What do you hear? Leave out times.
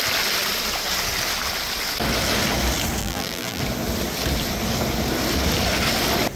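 Wind buffeting the microphone from a moving Toyota pickup truck, a loud steady rush.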